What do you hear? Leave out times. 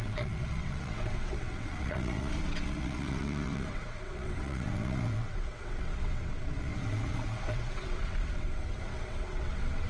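Jeep Wrangler's engine revving in repeated surges as it crawls over rock ledges, rising and falling in pitch, with a few sharp knocks.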